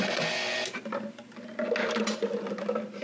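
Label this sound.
label dispenser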